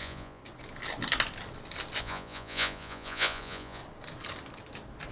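Foil wrapper of a Panini football card pack being torn open and crinkled: a run of sharp crackles and rips, strongest through the middle and dying down near the end.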